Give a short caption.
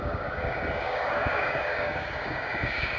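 ATR 72-600's twin Pratt & Whitney PW127 turboprop engines and propellers running steadily as the airliner rolls out along the runway after landing.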